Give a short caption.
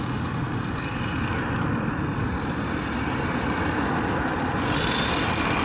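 Electric RC drift car running on asphalt, its motor whine rising and falling with the throttle over a hiss of tyres.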